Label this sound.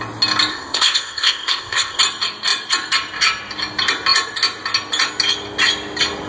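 brake rotor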